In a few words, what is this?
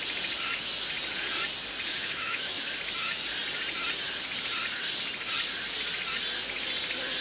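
insects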